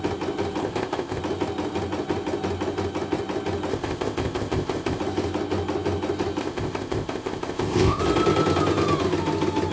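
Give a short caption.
A CNY computerized embroidery machine stitching a design in its hoop: a steady, fast needle rattle.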